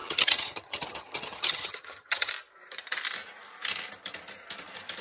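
Blue plastic marbles of a Turing Tumble marble-powered computer rolling and dropping through its plastic board parts: a rapid run of small hard clicks and clacks, with a short lull about two and a half seconds in.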